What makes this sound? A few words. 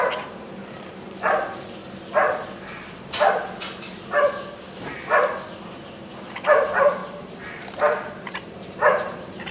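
dog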